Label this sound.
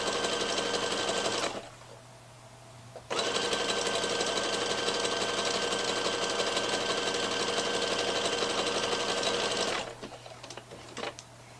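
sewing machine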